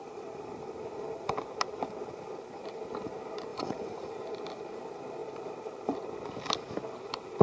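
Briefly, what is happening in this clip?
Pigtail macaque drinking from a small carton held to its mouth: scattered wet squishes, sucks and clicks.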